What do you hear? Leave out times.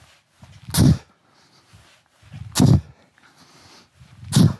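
Sharp, forceful exhalations, one at each swing of a weight belt used like a kettlebell.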